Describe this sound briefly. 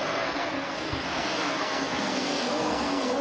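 Racing car engines at a hillclimb, loud and revving hard.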